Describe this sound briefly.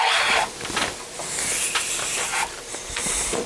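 A spool of test wire handled on a wooden workbench, wire pulled off it, giving bursts of rubbing and scraping.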